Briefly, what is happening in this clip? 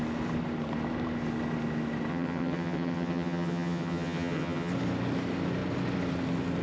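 Snowmobile engine pulling away.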